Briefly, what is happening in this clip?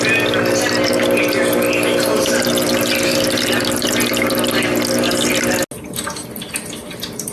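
PetSafe Drinkwell pet water fountain running: its pump hums steadily while water trickles and splashes over the spout.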